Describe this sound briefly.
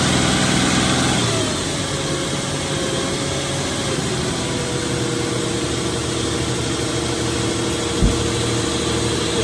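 Nissan engine with about 200,000 miles idling.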